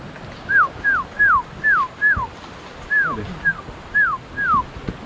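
A series of about nine short whistled notes, each sliding down in pitch. Five come at about two a second, then after a brief gap four more.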